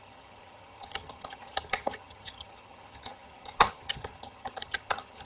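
Computer keyboard and mouse clicking in irregular runs, starting about half a second in, with one sharper click about three and a half seconds in.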